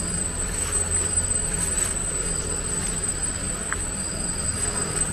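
Insects calling in one steady, high-pitched drone, with a low steady rumble underneath.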